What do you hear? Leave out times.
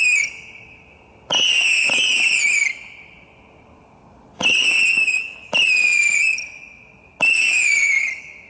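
Bright Star Giant 18 Shot Barrage firework cake firing whistling shots.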